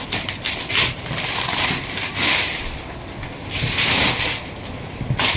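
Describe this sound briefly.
Clear plastic wrapping being torn and pulled off a cardboard box, crinkling and rustling in irregular bursts.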